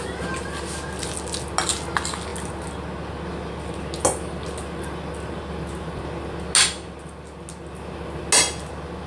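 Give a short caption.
Metal spoon clinking against a ceramic plate and bowl while scooping and pressing minced pork mixture into a patty: several sharp clinks.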